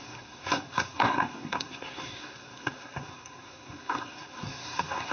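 Scattered clicks and knocks of hard plastic and metal chainsaw parts being handled during reassembly, the sharpest knock a little over half a second in.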